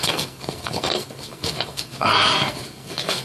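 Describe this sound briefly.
A plastic DVD case and its paper cover sleeve being handled.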